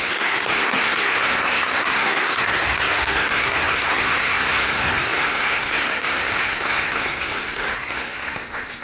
220625-08 FR Applause
Applause in a medium sized theatre / concert hall (8th file).
Sample extracted from the video of the last biennial show held by the school in which my daughter is learning ballet.
Fade in/out applied in Audacity.